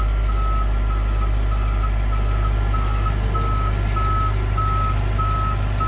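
Reversing alarm of a 40,000 lb-capacity forklift beeping steadily, about two to three beeps a second, over the low, steady drone of its engine as it backs away with a heavy load on its forks.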